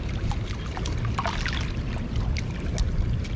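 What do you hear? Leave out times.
Steady low rumble of wind and small waves lapping at the shoreline.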